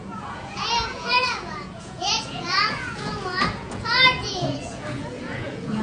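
Young children's voices, with about half a dozen short, high-pitched calls between about a half and four seconds in, over a low background murmur.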